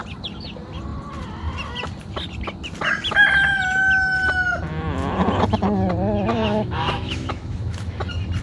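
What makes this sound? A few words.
rooster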